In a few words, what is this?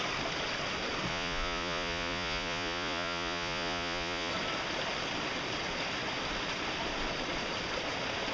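stream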